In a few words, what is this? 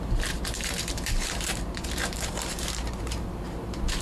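card pack wrapper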